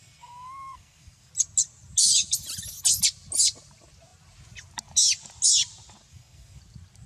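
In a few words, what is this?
animal calls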